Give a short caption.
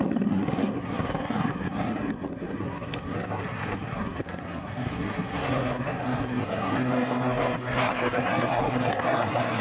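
Swiss Air Force Super Puma twin-turbine helicopter in flight.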